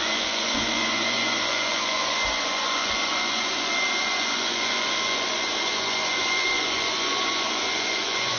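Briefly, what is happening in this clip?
Cordless stick vacuum cleaner switched on and running steadily with a high whine while sucking at a toilet bowl.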